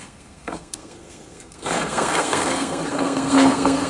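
Homemade copy lathe being worked: a rubbing, scraping sound with a steady low hum underneath begins about two seconds in, after a quieter stretch with a single click.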